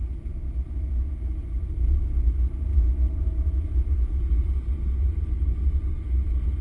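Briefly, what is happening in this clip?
Car driving on the road, heard from its dashboard: a steady, muffled low rumble of engine and road noise.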